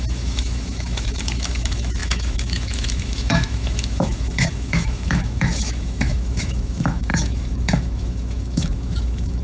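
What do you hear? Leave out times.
Ground pork sizzling in a wok, with a steady low hum underneath.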